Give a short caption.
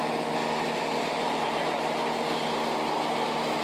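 Engine and propeller of a high-wing light aircraft running steadily in flight, heard from inside the cabin: a constant hum over a broad rushing noise, with no change in pitch or level.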